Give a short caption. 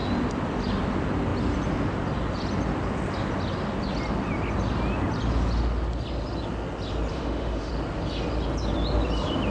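Small birds chirping and twittering throughout over a steady rumbling background.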